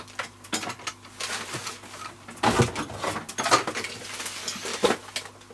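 Cobra 29 LX EU CB radio's speaker on receive, giving irregular crackle and hiss in uneven bursts over a steady low hum, while the mobile station is heard without speech.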